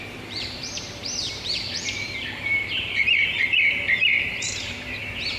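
Forest ambience of several small birds chirping at once, quick rising-and-falling chirps overlapping one another, busiest and loudest about halfway through.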